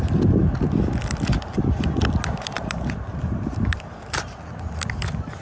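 Crinkling and crackling of a printed wrapper being peeled off a Toybox surprise egg by hand, with many sharp crackles scattered through it.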